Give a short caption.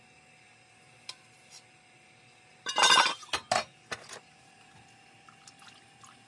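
Kitchen clinks and knocks of bowls against a stainless steel bowl and a pot.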